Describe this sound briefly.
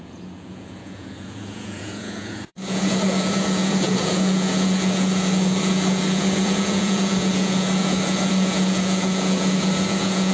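Street ambience with a low steady engine-like hum.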